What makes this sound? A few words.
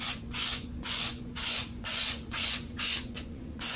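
foam on paper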